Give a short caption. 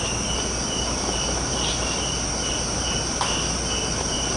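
Night insects, crickets among them, calling.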